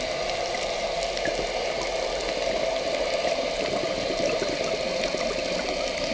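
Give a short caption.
Underwater reef ambience heard through a camera's waterproof housing: a steady, muffled wash with scattered faint clicks.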